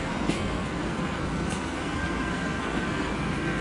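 Steady ambient background noise with a low rumble and no speech. Two faint clicks come about half a second and about one and a half seconds in.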